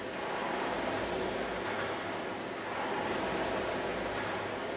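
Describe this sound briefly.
Air-flywheel indoor rowing machine whooshing with each stroke.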